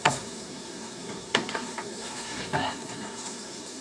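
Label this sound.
frying pan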